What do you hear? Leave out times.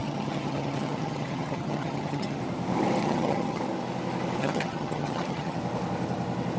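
A 4x4 truck's engine running steadily while driving, heard from inside the cab, with a few short knocks and rattles.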